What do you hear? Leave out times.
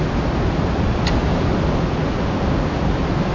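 Steady rush of water from a mountain stream and its small waterfalls.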